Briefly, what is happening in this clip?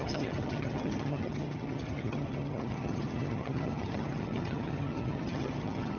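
Scania truck pulling a tipper semi-trailer, heard from inside the cab: a steady engine and road rumble while it drives over a rough quarry dirt track, with frequent rattles and knocks as the cab and trailer jolt over the bumps.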